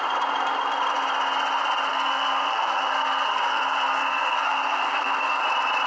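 Recorded Class 20 English Electric diesel engine sound from the DCC sound decoders in a pair of Bachmann Class 20/3 models, running steadily through small 20x20x7 mm megabass speakers.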